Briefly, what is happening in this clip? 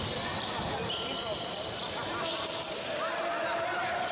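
A basketball being dribbled on a hardwood gym floor during play, with players and spectators calling out and shouting in the hall.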